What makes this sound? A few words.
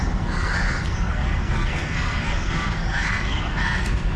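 bird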